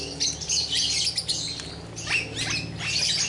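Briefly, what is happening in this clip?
A flock of caged parakeets chattering and squawking, many short high calls overlapping without a break, over a steady low hum.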